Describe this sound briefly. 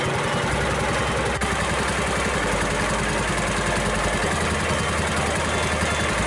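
A small boat's engine running steadily with a fast, even beat.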